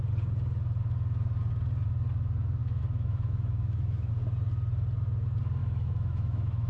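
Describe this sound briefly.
A vehicle's engine running steadily, heard from on board.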